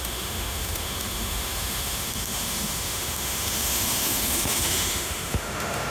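N-gauge model electric train running past on its track: a faint, even whirring hiss that builds to its loudest about four and a half seconds in and then fades, with a few sharp clicks as it goes.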